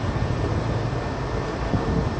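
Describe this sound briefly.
Steady low rumble of background noise with a faint hum.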